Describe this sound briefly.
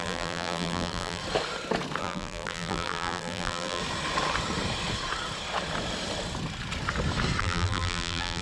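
Specialized Turbo Levo electric mountain bike riding down a rough dirt trail: continuous tyre rumble, with the bike rattling and knocking over bumps many times.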